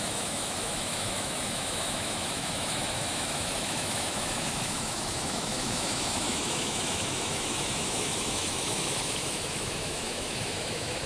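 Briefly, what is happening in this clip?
Rushing water of a shallow mountain stream pouring over a small stone weir.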